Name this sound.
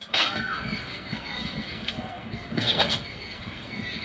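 ambient noise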